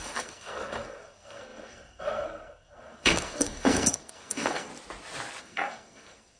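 Footsteps going down stairs. A run of louder, closer steps comes about halfway through, and they stop shortly before the end.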